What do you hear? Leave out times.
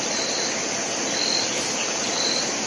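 Steady high-pitched insect chorus from the riverside vegetation.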